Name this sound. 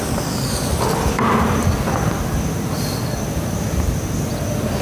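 marker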